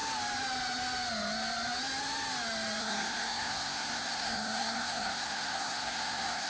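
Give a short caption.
FPV freestyle quadcopter's motors and propellers buzzing with a steady high whine, the pitch dipping and rising as the throttle changes.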